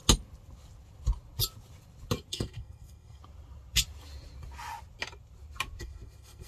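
Small hand tool and fingers clicking and tapping against the plastic and metal parts of an airsoft rifle's lower receiver while prying at the fire control unit's spring-loaded retaining pin. The clicks come at irregular intervals, the sharpest about four seconds in, over a low handling rumble.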